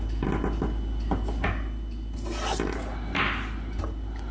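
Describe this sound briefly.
Small clicks and taps of pre-painted tabletop miniatures being handled and set down on a tabletop.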